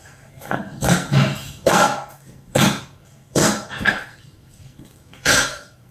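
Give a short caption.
Big, soft slime squished and poked with the fingers, giving about ten separate short squelches and pops with quiet gaps between them.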